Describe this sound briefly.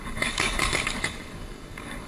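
Paintball fire.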